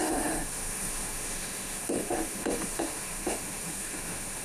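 Metal ladle clacking against the rim of a pot of boiling noodles as they are stirred: a sharp clack at the start, then four more between about two and three and a half seconds in, over a steady faint hiss.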